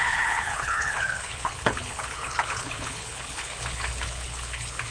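Battered prawns deep-frying in hot oil in a wok: a steady sizzle with many small crackles and pops. A brief high tone sounds over it in the first second and a half.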